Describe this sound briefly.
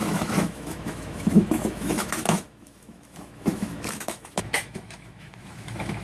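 Cardboard shipping box being opened and crumpled brown kraft packing paper pulled out of it: irregular rustling, crinkling and scraping of paper and cardboard.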